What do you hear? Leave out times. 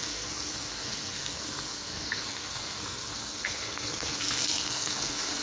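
Batter-coated eggs frying in a pan of hot oil.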